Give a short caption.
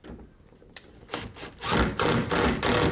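Cordless impact driver driving screws through a steel garage-door hinge.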